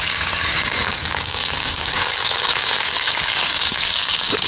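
Pieces of skunk meat frying in hot oil in a cast-iron skillet: a steady sizzle, thick with small crackles and pops.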